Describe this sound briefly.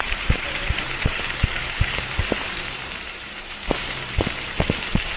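Suji pitha deep-frying in hot oil in a wok while a wire-mesh skimmer works among them.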